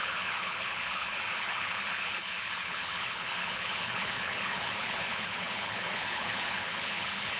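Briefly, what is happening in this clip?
CFM56 turbofan engines of a Ryanair Boeing 737-800 running with a loud, steady jet roar and hiss as the airliner lines up on the runway for takeoff.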